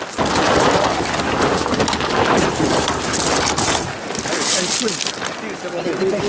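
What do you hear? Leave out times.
Soldiers crawling under barbed wire over stony ground: continuous scraping and scuffing of gravel and uniform fabric, with men's voices calling out now and then.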